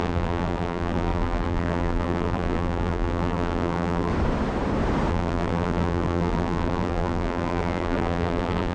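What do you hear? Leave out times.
Small surf waves breaking and washing up a sandy beach, a steady rush of water, with wind buffeting the microphone.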